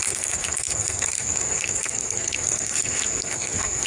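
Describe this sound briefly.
A steady, high-pitched insect chorus.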